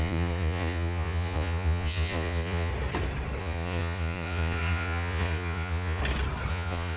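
Passenger coaches rolling slowly past on the rails, a steady low rumble with scattered wheel clicks and a few short high-pitched squeaks of wheel on rail about two to three seconds in.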